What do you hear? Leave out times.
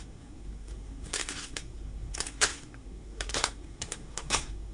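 Small clear plastic bags of PC case screws and parts being handled and opened: the plastic crinkles in bursts, and several sharp clicks are heard in between.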